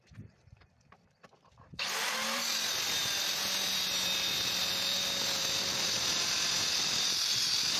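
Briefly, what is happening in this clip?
Handheld electric marble cutter slicing through marble slab in two cuts.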